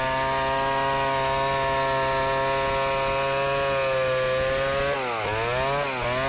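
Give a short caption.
Stihl 070 two-stroke chainsaw running at high revs under load, ripping lengthwise along a log. The engine note holds steady and wavers down and back up several times as the load on the chain changes.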